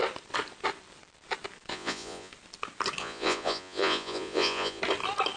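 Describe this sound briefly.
Close-up mouth sounds of someone chewing a hand-eaten mouthful of swallow and slimy ogbono soup: faint wet chewing and lip-smacking, a steady run of short sharp clicks.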